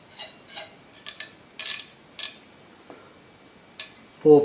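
A handful of light, sharp metallic clicks spread over a few seconds as a micrometer's ratchet thimble is turned to close it on a steel brake disc for a thickness reading. A voice starts briefly near the end.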